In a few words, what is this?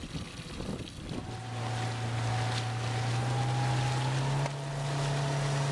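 outboard motor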